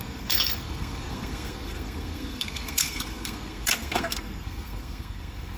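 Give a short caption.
Hand ratchet and steel socket clicking and clinking on the knuckle-arm stud nuts, in short scattered clusters of clicks, as the nuts are loosened.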